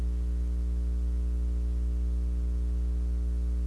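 Steady electrical mains hum with a buzz of evenly spaced overtones, unchanging throughout.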